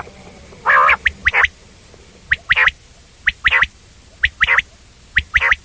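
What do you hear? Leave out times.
A quail repeating its short, sharp 'wong wong' call over and over, in quick runs of notes with brief gaps between them.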